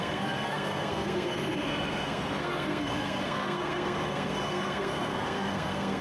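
E7 series Shinkansen train at the platform at the end of its arrival, giving a steady hum with a thin high whine.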